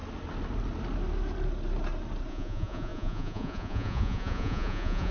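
Car driving slowly along a rough forest dirt track, heard from inside the car: a steady low rumble of engine and tyres that grows louder about three and a half seconds in, with a single knock about one and a half seconds in.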